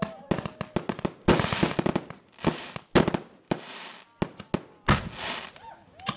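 Aerial firework display: a rapid, irregular series of sharp bangs from bursting shells, several followed by a crackling hiss of the stars. People whoop briefly near the start and again near the end.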